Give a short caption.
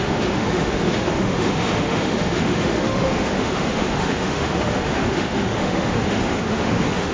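Tuna boat's fish conveyor running with a steady mechanical rattle as tuna slide down a metal chute and splash into a hold of chilled water.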